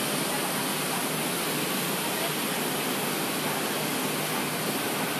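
Steady, even rushing noise of a foundry casting floor during pouring, with no distinct knocks or changes.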